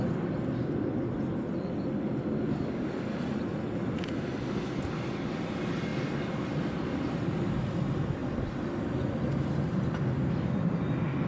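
Airbus A300-600ST Beluga's twin General Electric CF6 turbofan engines heard from the ground as it flies over on approach to land: a steady low jet rumble.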